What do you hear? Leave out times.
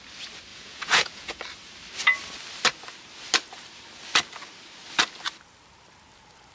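Short-handled steel spade digging into earth: a run of sharp, irregular strikes of the blade.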